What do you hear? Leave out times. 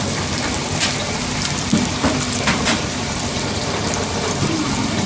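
Thick curry sauce simmering in a pan: a steady hiss with a few soft pops of bursting bubbles.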